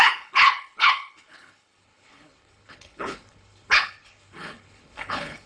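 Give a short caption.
Pumi puppies barking in play.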